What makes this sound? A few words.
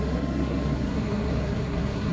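car engine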